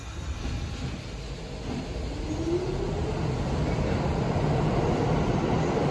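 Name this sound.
subway train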